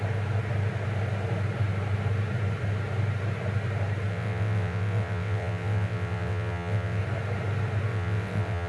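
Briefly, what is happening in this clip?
Steady low motor hum with an even hiss over it, the constant running noise of a kitchen appliance.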